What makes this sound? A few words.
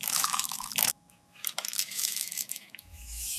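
plastic bag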